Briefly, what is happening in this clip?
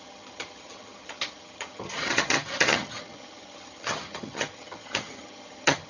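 RF torch discharge (plasma flame) on a GU-50 vacuum-tube generator, running with a steady buzzing hum made of several tones. Irregular crackles break over the hum.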